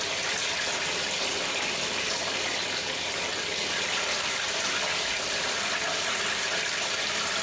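Bathtub tap running in a steady, unbroken stream, pouring onto a dog's back and into the shallow bathwater.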